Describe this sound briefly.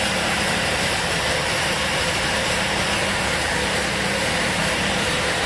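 Large vertical band sawmill running idle between cuts, its blade clear of the wood: a steady, unchanging machine drone.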